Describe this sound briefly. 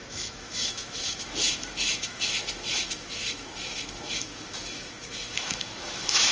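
Straight razor scraping through shaving lather on a bald scalp in a run of short, quick strokes.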